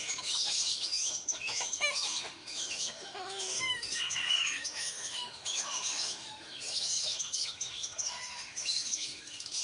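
Many caged birds chirping and twittering at once, a dense, unbroken chatter of short high calls.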